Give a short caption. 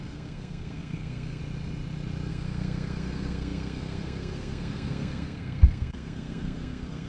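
TVS Apache 200 4V's single-cylinder engine running while the motorcycle is ridden.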